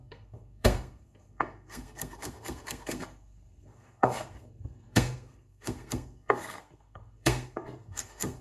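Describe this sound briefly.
Chef's knife chopping red onion and garlic cloves on a wooden cutting board.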